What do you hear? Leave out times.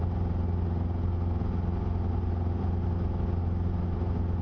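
Cessna 150's four-cylinder Continental O-200 engine and propeller droning steadily at climb power just after takeoff, heard from inside the cabin.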